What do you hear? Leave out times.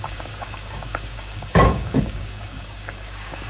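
Handesh fritters of rice-flour batter deep-frying in a pan of hot oil, the oil bubbling and crackling steadily with many small ticks.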